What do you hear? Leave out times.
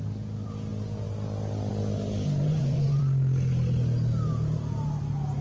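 A motor vehicle's engine running.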